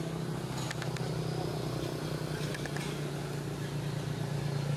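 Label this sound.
motor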